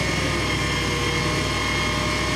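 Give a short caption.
1994 GMC line truck's engine running under a steady low hum, with the whine of its hydraulics as the Simon-Telelect digger derrick boom is operated.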